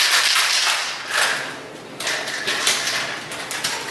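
Ice rattling and clacking hard inside a Boston shaker (metal tin capped with a mixing glass) shaken vigorously, in three spells with short pauses between them, the first the longest.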